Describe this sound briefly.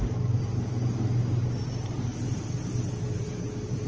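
Steady workshop machinery hum: a constant low drone with a higher steady tone over hiss.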